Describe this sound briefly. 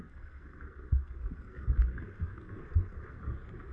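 Muffled underwater sound as heard by a camera in its waterproof housing: water moving against the housing, with irregular low thumps and knocks over a steady hiss.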